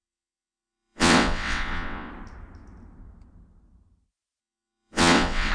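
Two rifle shots about four seconds apart, the first about a second in and the second near the end, each a sharp crack followed by a long echoing tail that dies away over about three seconds.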